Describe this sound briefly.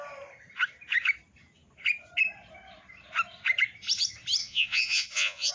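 Long-tailed shrike (cendet) singing: phrases of rapid, harsh, chattering notes, broken by short pauses.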